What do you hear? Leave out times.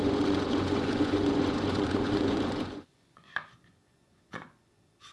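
Power drill running steadily while drilling a hole.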